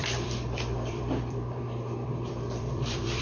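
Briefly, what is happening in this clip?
A person chewing a chicken salad sandwich with the mouth close to the microphone: scattered soft clicks and smacks of bites and chewing, over a steady low hum.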